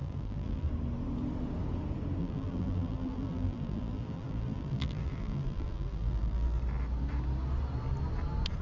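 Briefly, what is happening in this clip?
Road traffic heard from a moving bicycle: a steady low rumble of riding noise.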